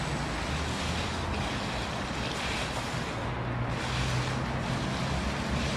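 Water pouring from a spout into a concrete pool: a steady rush of splashing water.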